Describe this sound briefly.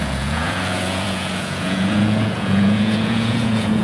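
Opel Frontera Sport's 2.2 DTi turbodiesel engine revving hard under load while pushing through mud.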